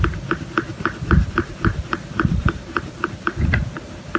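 Quick back-and-forth colouring strokes of a blue colour on paper, scratching about four or five times a second, with soft dull knocks now and then.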